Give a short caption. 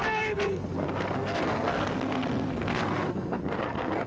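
Polaris RZR 900 side-by-side's twin-cylinder engine running hard, its pitch rising and falling with the throttle as it drives over a dirt track, with heavy wind on the microphone.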